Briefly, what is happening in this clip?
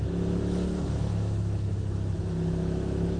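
2006 Ducati Monster 620's air-cooled L-twin engine running under way, its pitch stepping up and down with throttle and gear changes.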